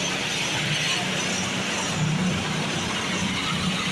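Asphalt paver's diesel engine running steadily close by, a constant low hum with no change in pace.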